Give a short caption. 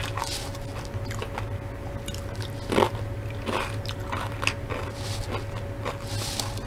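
Crunchy tortilla chips being bitten and chewed close to the microphone, with irregular crunches throughout, over a faint steady hum.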